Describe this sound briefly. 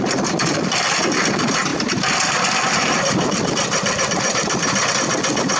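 Hydraulic crawler excavator's diesel engine running steadily as it works, digging rock and dirt.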